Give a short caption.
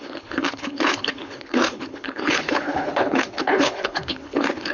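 Close-miked eating sounds: chewing with many crunches and wet mouth clicks, with slurps of bulgogi hot-pot broth from a wooden spoon and bites of kimchi.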